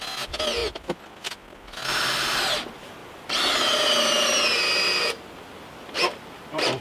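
Cordless drill driving screws into wood. It makes several short bursts and two longer runs, the second lasting about two seconds with its motor whine sagging in pitch as the screw bites. The drill's battery is running low.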